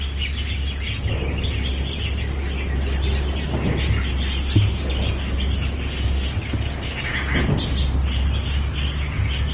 National Museum of Prehistory, Taitung City - Birdsong
Birdsong, Traffic Sound, Very hot weather
Zoom H2n MS+ XY